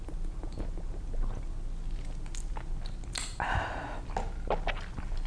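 Close-miked mouth sounds of someone drinking soda from a plastic bottle and swallowing: many small wet clicks. About three and a half seconds in there is one louder, breathy noise lasting about half a second.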